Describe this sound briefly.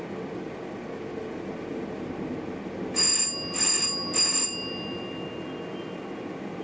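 Steady running noise of a train heard from inside the driver's cab.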